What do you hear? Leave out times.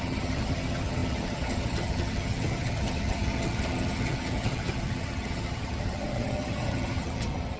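Rock truck's diesel engine running under way, heard from inside the cab as a steady, heavy low rumble.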